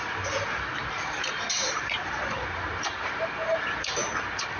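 Close-up eating sounds: a person chewing with wet mouth clicks and smacks, with a few sharp clicks scattered irregularly, the loudest about one and a half and three and a half seconds in.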